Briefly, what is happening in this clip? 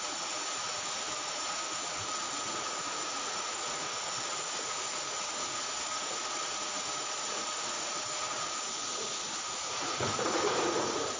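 Steady rush of air over the whine of an electric motor, such as a household blower or vacuum appliance running continuously.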